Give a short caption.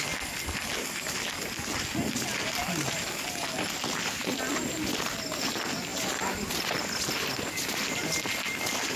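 Irregular footsteps of a person walking, with faint voices talking in the background.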